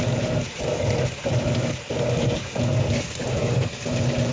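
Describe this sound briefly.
Water pouring and splashing into a top-loading washing machine's drum over the clothes, with handling clicks.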